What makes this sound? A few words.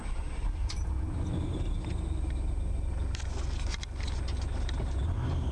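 pickup truck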